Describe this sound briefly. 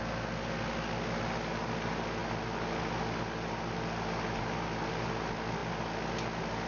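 American Standard packaged heat pump ending a defrost cycle. The compressor hums steadily.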